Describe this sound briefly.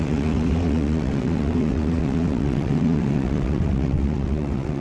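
Downtown street traffic: vehicles running and passing.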